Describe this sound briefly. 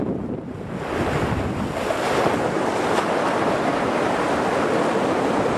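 Rushing, splashing river rapids around a canoe running whitewater, mixed with wind buffeting the microphone.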